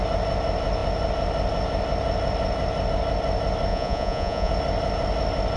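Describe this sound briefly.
Class 66 diesel locomotive's EMD two-stroke V12 engine idling steadily while stabled, with a steady high whine above the engine note.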